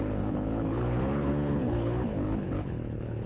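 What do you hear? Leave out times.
Yamaha off-road motorcycle engine under race load on a rough dirt trail, revs rising and falling over and over as the throttle opens and shuts, heard close up from the bike itself.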